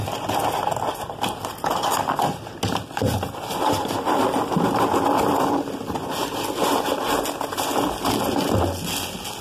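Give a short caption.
Cardboard shipping box being unwrapped and opened by hand: clear plastic film crinkling and tearing, cardboard flaps and foam packing peanuts rustling, with irregular sharp taps and knocks.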